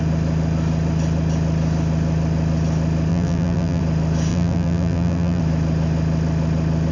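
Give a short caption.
Double-decker bus's diesel engine idling steadily, heard from inside the lower deck, its low hum holding one pitch throughout. A few faint clicks sound over it.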